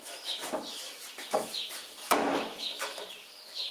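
Thin plywood case sections knocking and scraping together as a back panel is fitted on, with a sharp click of a metal catch near the end.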